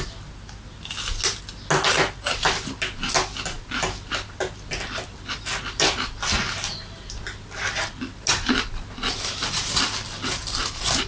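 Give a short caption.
Close crunchy chewing and biting of raw red bell pepper: a string of irregular crisp crunches.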